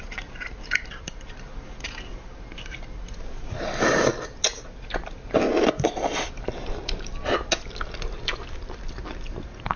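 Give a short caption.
Close-miked chewing and crunching of food in the mouth, with many short irregular clicks and bites.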